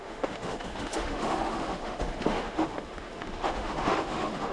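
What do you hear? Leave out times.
Focus JAM² electric mountain bike rolling down loose scree: tyres crunching over shale and stones, with many small knocks and rattles from the bike, and wind on the microphone.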